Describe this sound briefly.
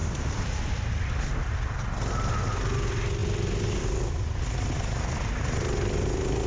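Four-stroke kart engine, heard onboard, running hard on track: its pitch climbs slowly along each straight and drops away briefly as the throttle is lifted for the corners, several times over.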